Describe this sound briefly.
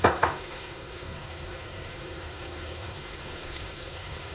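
Hot oil and fried onions sizzling in a pressure cooker as a steady hiss.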